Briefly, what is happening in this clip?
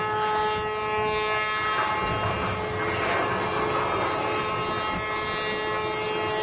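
Several ship horns sounding together in a steady, chord-like blast as a cargo ship is side-launched.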